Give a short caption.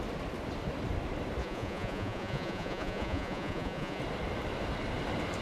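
Electric commuter train running past on the rails with a steady rumble of wheels and running gear.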